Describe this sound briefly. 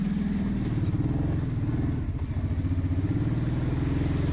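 Kawasaki KVF 750 Brute Force ATV's V-twin engine running under way, its pitch rising and falling again and again as the throttle is opened and eased off.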